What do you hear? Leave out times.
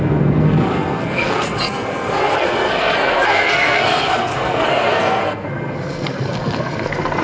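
Construction machinery running: heavy truck and excavator engines.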